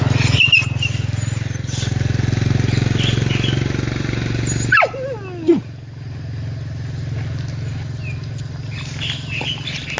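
A dog growling low and steadily, which stops abruptly about four and a half seconds in. A short sound sliding down in pitch follows, then a quieter low rumble.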